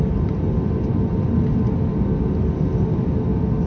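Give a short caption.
Cabin noise of an Airbus A320neo taxiing.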